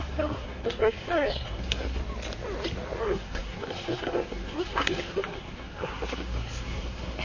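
Hours-old puppies squeaking and whimpering while nursing, in many short high squeals that rise and fall in pitch, several a second, with a few sharp clicks among them.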